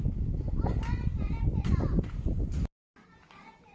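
Children's voices over a low rumbling noise, which cuts off abruptly about three seconds in, leaving a much quieter stretch.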